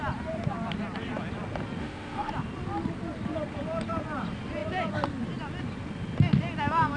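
Distant shouts and calls from players and spectators on an outdoor football pitch, over a steady camcorder hiss. Two sharp knocks come in quick succession about six seconds in.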